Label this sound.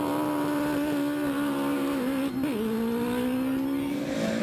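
dragster engine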